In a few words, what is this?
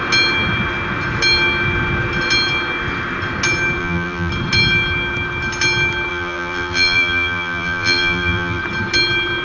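crossing bell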